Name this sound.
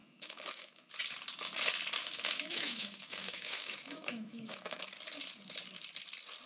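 foil wrapper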